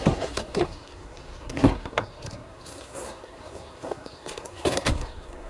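A few scattered footsteps and knocks, then a car door slammed shut near the end, the loudest sound.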